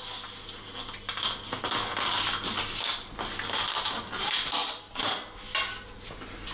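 Rim tape being stretched and worked onto a bicycle rim by hand: irregular clicks, taps and rubbing as the tape and a screwdriver set through the valve hole knock and slide against the rim, with a few sharper clicks spread through.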